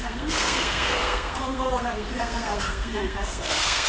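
A woman breathing hard through her mouth while straining through tricep press reps: two hissing breaths out, about three seconds apart, with low strained voice sounds between them.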